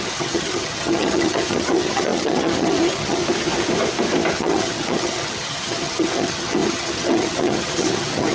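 Wire balloon whisk beating a thin batter of flour and glutinous rice flour in a plastic tub, its wires clicking and scraping against the sides. Faint, quick, irregular taps, thickest in the first half and thinning out near the end.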